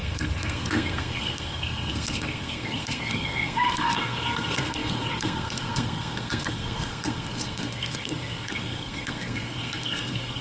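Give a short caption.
Lock pick clicking and scraping against the pins of a six-pin Asec oval cylinder lock.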